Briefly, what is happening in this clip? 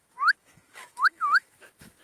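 A small dog whining and yelping with excitement: about ten short, high-pitched whines, most rising in pitch, the first longer and loudest, the last one falling away.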